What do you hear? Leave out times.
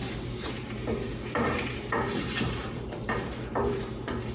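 Scattered light clinks and taps of a utensil on a stainless cooking pot.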